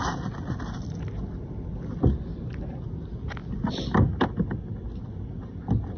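A few sharp knocks and clicks of hard plastic, the loudest about four seconds in, as the kayak's front hatch lid is unlatched and lifted open, over a steady background hiss.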